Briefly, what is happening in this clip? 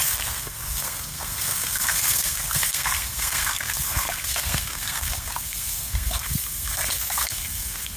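Hands and feet working through wet grass and shallow muddy water: faint rustling, small sloshes and crackles, over a steady low rumble.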